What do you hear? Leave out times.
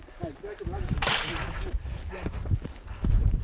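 Boots tramping along a wet, muddy track in an irregular run of knocks, with wind rumbling on the microphone.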